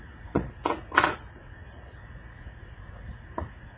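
Sharp plastic clicks and snaps from an HTC Droid Incredible's plastic frame and its clip-in tabs as it is handled and pried apart: three in the first second and a half, the loudest about a second in, and a fainter one near the end, over a steady low hum.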